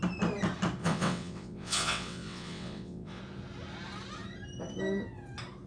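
A silicone spatula tapping and scraping powdered starch off a measuring spoon into a saucepan. There is a quick run of light taps in the first second, a scrape about two seconds in that trails off into soft stirring, and a brief high, falling vocal sound near the end.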